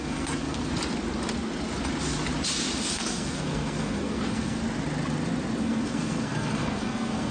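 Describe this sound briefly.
Steady low background hum with a handful of sharp clicks and knocks.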